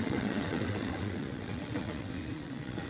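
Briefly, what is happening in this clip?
Loaded intermodal freight train cars carrying semi-trailers rolling steadily past close by: a continuous loud rumble of steel wheels on rail with a regular clatter as the wheels pass over the track.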